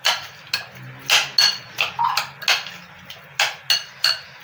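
A metal spoon clinking against a glass bowl while chicken pieces are stirred into their marinade. There are about a dozen sharp clinks at two to three a second, each with a short ring.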